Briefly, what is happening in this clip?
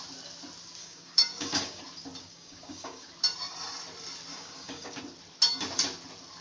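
Flat steel spatula scraping and knocking against a stainless steel kadai while stirring and tossing fried rice. The strokes come in irregular runs of clatter with short pauses between.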